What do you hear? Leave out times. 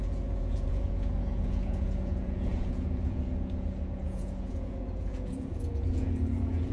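An Alexander Dennis Enviro400 double-decker bus heard from inside the passenger saloon while driving: a deep, steady engine drone whose pitch steps and glides as the bus changes speed.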